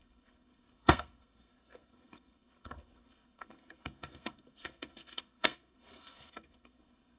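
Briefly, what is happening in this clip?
Wooden pieces being handled and split apart with a blade: scattered clicks, light knocks and rubbing as the glued strips of a turned blank come away from each other.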